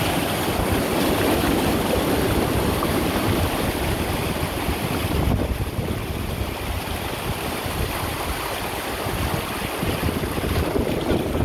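Sea surf washing and breaking over a rocky shore, a continuous rushing, with wind buffeting the microphone.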